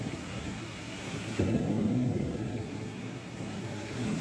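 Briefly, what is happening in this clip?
Heavy rain pouring steadily.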